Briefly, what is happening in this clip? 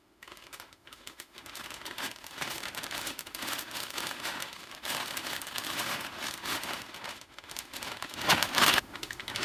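Clear plastic JIAXIANG vacuum storage bag crinkling and rustling as folded fleece blankets and a pillow are pushed and packed into it by hand.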